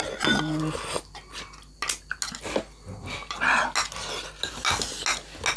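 Utensils clinking and scraping against plates and bowls, with chewing, during fast eating of large momos.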